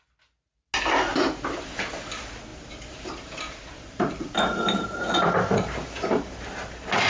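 Small metal tools and items clinking and knocking on a wooden jeweller's bench as they are handled and tidied. The sound starts suddenly about half a second in, with several louder knocks.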